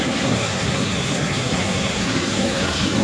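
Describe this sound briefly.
Pressure-washer surface cleaner spraying the roof tiles, a loud steady hiss of water jets over a steady mechanical hum.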